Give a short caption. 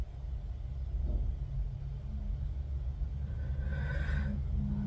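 A person breathing audibly during a silence over a steady low hum.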